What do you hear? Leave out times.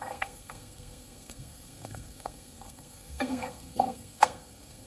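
Wooden spoon stirring and knocking against a non-stick frying pan in irregular strokes, each knock ringing briefly. Under it, chopped onion and garlic sizzle lightly as they sauté in olive oil.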